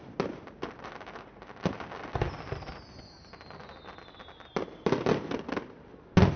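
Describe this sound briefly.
Aerial fireworks shells bursting in rapid succession.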